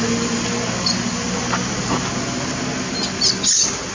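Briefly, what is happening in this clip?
A young macaque squealing in a few short, high-pitched squeaks.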